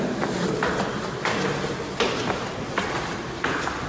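Footsteps on a tiled stone floor, an even walking pace of about six steps in four seconds.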